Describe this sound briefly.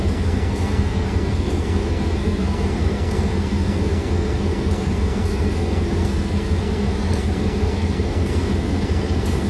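Diesel train engine running steadily at idle, a deep even hum.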